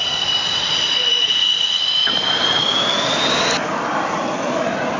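JF-17 Thunder's single RD-93 turbofan on the landing rollout, a steady high jet whine that rises slightly in pitch. About three and a half seconds in, the whine stops abruptly and gives way to a broader, lower rushing engine noise.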